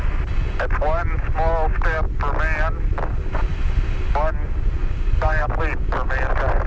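A loud, steady low rumble with a windy hiss over it. Twice it carries bursts of an unintelligible, thin-sounding voice, in the first half and again in the second. The rumble fades out at the very end.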